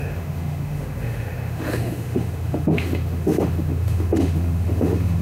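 Footsteps: about five soft steps, a little under a second apart, over a steady low electrical hum.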